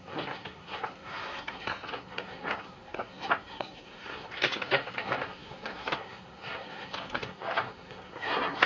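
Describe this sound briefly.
Pages of a large paper wall calendar being turned and handled: faint, irregular rustling of paper.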